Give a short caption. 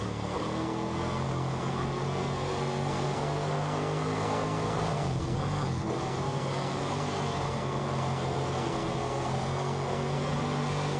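Purestock dirt-track race car's engine heard from inside the cockpit, running hard at speed with road noise.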